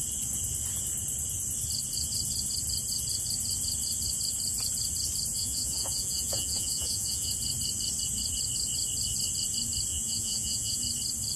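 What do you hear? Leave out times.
Night insects chirping in a steady chorus: a fast, even high trill over a thin high hiss of other insects.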